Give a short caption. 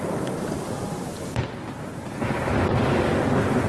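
Aerial fireworks shells bursting.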